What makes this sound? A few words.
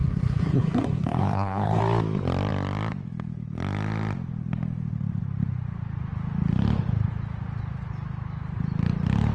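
pitbike engine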